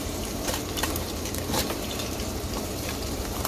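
Hot breaded chicken sizzling and crackling softly in a pulled-out air fryer basket, over a steady low hum, with a few small clicks as a knife probes the meat.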